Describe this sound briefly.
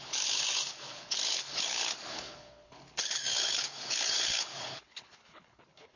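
DeWalt cordless driver with a socket running lug nuts onto the hub studs to fasten a wheel spacer to a tractor's rear hub. It goes in a series of short bursts.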